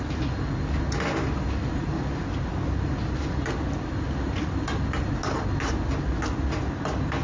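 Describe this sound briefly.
Cashew nuts frying in ghee in a pan, giving irregular light clicks and taps, over a low steady hum.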